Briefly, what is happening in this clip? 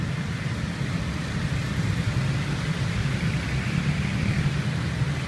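Steady low rumble of city traffic with a faint even hiss above it.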